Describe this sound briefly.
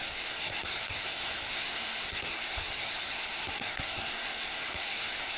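Computer mouse and keyboard clicks, about a dozen short, irregular clicks, over a faint steady hiss.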